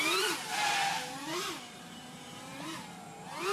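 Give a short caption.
Eachine LAL3 3-inch FPV quadcopter's brushless motors and propellers whining, the pitch rising and falling sharply with quick throttle punches.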